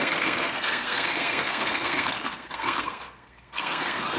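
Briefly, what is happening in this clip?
Small electric RC 4x4 truck's motor and gears whining steadily as it drives.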